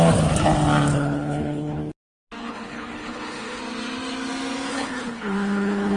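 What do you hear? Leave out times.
Rally cars driven flat out on a gravel stage, in three separate passes that break off abruptly. Each engine grows louder as the car approaches and drops in pitch as it goes by.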